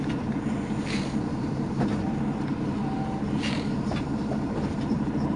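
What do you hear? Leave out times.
Mercedes-Benz Citaro bus's diesel engine running steadily.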